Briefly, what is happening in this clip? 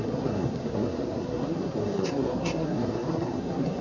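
Steady wind rush and road noise from a motorcycle riding along at speed, the wind buffeting the microphone.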